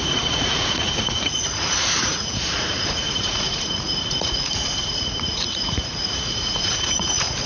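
Steady high chirring of night insects, several even tones held level, with scattered sharp clicks and rustles of dry leaf litter as wild mushrooms are picked by hand; the sharpest click comes about four seconds in.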